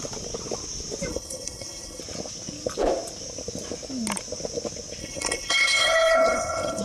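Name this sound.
steel plate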